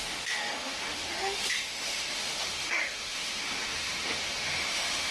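Metal ladle stirring thick coconut-milk curry in a large metal wok, clanking sharply against the pan three times, a little over a second apart, over a steady hiss.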